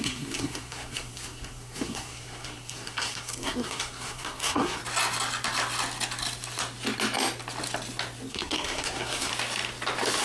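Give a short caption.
Papers and documents being handled on a meeting table: rustling with scattered knocks and clicks.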